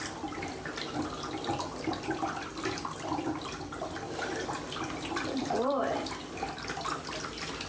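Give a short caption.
Handheld shower head running, spraying water steadily onto a cockatoo's feathers in a bathtub.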